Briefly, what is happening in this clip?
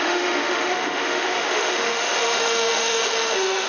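A JR East 651 series electric multiple unit pulling out of the station and running past: a steady hum from its motors over the running noise of wheels and bogies.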